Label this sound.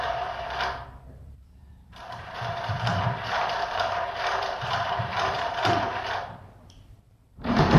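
cat toy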